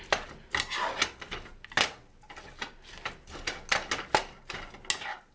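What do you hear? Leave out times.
A utensil scraping and stirring browning ground beef and onions around a hot skillet in quick, irregular strokes, with the meat sizzling underneath.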